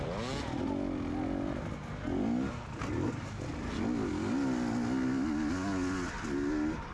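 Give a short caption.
Enduro dirt bike engine heard from on board, revving up and falling back over and over as the rider accelerates, shifts and slows through the course.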